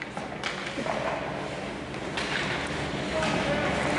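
Ice hockey rink ambience: spectators' voices and calls echoing in the arena, with a few light clacks of sticks and puck in the first second. The crowd noise swells a little about two and a half seconds in.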